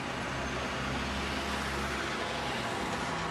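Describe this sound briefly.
Routemaster double-decker bus's diesel engine running as the bus pulls away, over steady street traffic.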